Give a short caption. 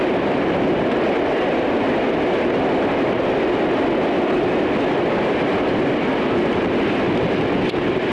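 Steam-hauled passenger train behind Reading & Northern locomotive 425 running through a tunnel, a loud, steady rumble that does not let up.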